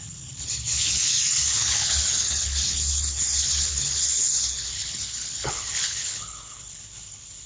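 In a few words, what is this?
air hiss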